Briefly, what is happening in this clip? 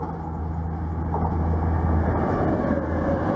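Rajdhani Express behind an electric locomotive running through a station at speed.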